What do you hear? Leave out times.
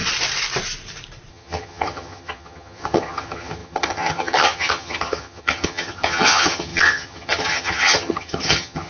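Cardboard blaster box and foil card packs being torn open by hand, the wrappers crinkling, with scattered sharp clicks and taps as packs and cards are handled.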